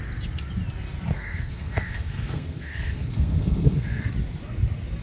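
Crows cawing, a series of short harsh caws about one a second, over a steady low rumble.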